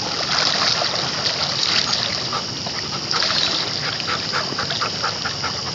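Two dogs swimming, heard faintly: soft, scattered splashes of water from their paddling.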